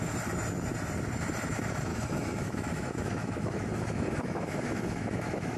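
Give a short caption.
Caterpillar Challenger rubber-tracked tractor's diesel engine running steadily under load while pulling a Cat 611T pull scraper that is filling with dirt, with a steady high whine over the engine noise.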